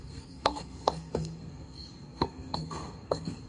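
A wooden spatula stirring a coconut-milk stew in a large metal wok, knocking against the pan's sides and bottom in several irregular taps.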